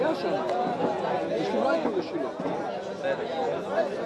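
The din of a yeshiva study hall (beit midrash): many men studying Torah aloud at once, their overlapping voices merging into a steady, unbroken hubbub with no single voice standing out.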